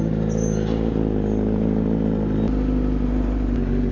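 Kawasaki Z900's inline-four engine idling steadily, warming up after a cold start.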